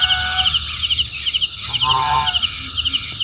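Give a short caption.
Chorus of frogs and insects: a steady, fast-pulsing high trill.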